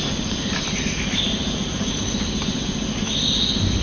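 Steady background of insects, crickets, chirping, with a faint low rumble of outdoor ambience.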